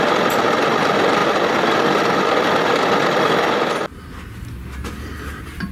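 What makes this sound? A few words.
lathe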